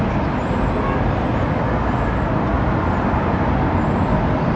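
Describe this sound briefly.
Steady city traffic noise: an even low rumble with no break, with a few faint, short high chirps over it.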